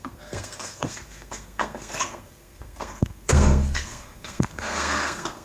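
A few sharp clicks and one heavy thump about three and a half seconds in, followed by a rustling hiss.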